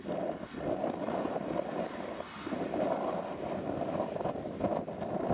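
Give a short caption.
Claas Jaguar 850 self-propelled forage harvester running under load, picking up and chopping grass and blowing it into a trailer alongside: a steady, loud machine noise with a few brief dips.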